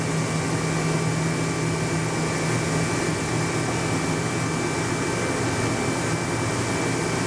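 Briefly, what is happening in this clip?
Mori Seiki NH5000 horizontal machining center running.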